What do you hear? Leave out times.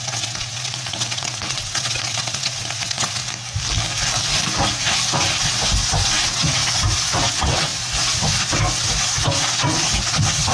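Shrimp fried rice sizzling in a hot wok while a spatula stirs and tosses it, with rapid knocks and scrapes against the wok.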